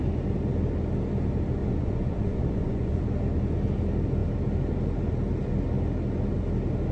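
Steady low rumble of a semi truck's diesel engine idling, heard from inside the cab.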